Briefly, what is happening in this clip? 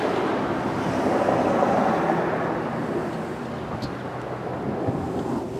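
Warm engine oil draining from a snow blower engine's drain into a plastic bucket.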